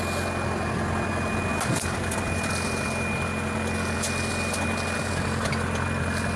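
Fishing boat's engine running with a steady drone, with a few light knocks on deck.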